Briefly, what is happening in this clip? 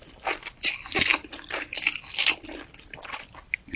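Close-miked eating: slurping and chewing spicy instant noodles, the mouth sounds coming as quick wet clicks and smacks.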